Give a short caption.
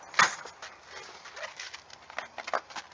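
Irregular crunches and knocks of someone stepping about on icy, snow-crusted pavement and handling cardboard boxes.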